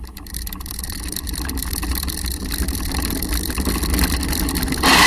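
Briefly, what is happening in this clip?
Wheels of an unpowered gravity-racing cart rumbling on asphalt, with wind rushing over the cart-mounted microphone.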